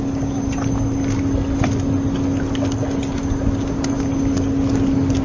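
Wind buffeting the microphone and water lapping against the hull of a small drifting fishing boat, with a steady low hum and scattered small ticks.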